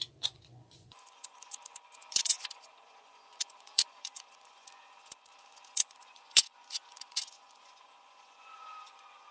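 Irregular sharp clicks and taps of a plastic mains plug being opened and handled with a screwdriver on a wooden tabletop.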